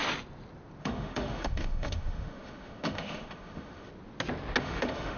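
Claw hammer driving 1-inch galvanized roofing nails through asphalt shingle into a small wooden roof. There are three quick, sharp strikes about half a second in, a couple of lighter knocks, and three more sharp strikes near the end.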